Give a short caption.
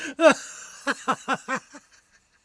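People laughing hard in repeated bursts of short, quick syllables, ending in one long, falling cry.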